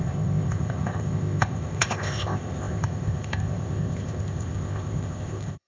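A utensil stirring fettuccine in creamy Alfredo sauce in a hot pan, the sauce sizzling, with a few light clicks against the pan over a steady low hum. The sound cuts off suddenly near the end.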